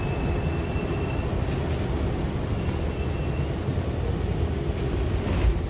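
Steady low engine and road rumble inside a moving transit bus at its rear doors, with a faint high whine twice in the first few seconds and a thump just before the end.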